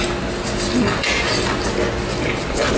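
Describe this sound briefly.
Close-miked eating of boiled dumplings by hand: wet chewing and mouth smacks, heard as irregular sharp clicks, over a faint steady low hum.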